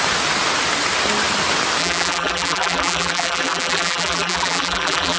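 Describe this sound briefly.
Steady rain sound: an even hiss of rain falling on a surface, with a few faint drop ticks.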